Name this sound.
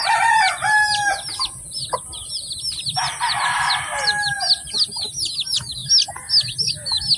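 chicken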